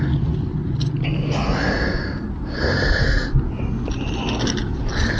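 A man breathing close to the microphone: a few soft breaths in and out, about one a second.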